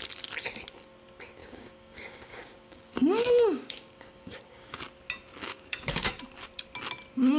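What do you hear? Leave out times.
Close-up crunching and chewing of cucumber kimchi, with a few short "mm" hums of enjoyment.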